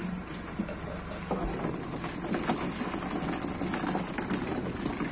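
Fishing boat's engine running steadily, with water splashing and pattering off a landing net hauled aboard, and small fish pattering on the wet deck.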